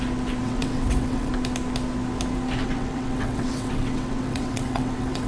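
Irregular light clicks of a computer mouse and keyboard as the modelling software is operated, over a steady low hum.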